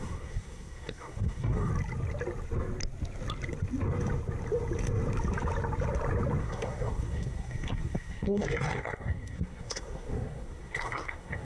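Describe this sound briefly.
Muffled underwater sound from a submerged camera: water churning and gurgling with scattered clicks and knocks as the diver moves.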